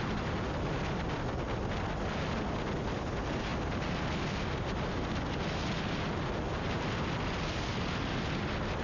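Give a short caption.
Wind rushing over the camera microphone of a Zero electric motorcycle cruising at highway speed: a loud, steady roar of rushing air with no engine note.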